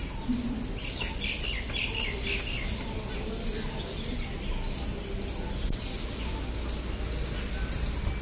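Small birds chirping over and over in short, high notes, with one loud thump about six seconds in and a softer one near the end.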